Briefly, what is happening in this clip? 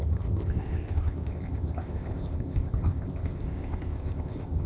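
Water lapping and splashing at a rocky shoreline over a steady low rumble of wind on the microphone.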